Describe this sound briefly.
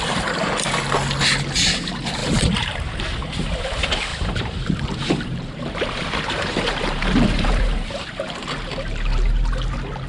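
Wind buffeting the microphone in gusts over a faint, steady low hum.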